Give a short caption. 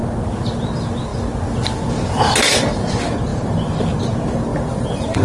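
Handling noise from a tobacco pipe being worked on close to the microphone: a handful of short, sharp sounds.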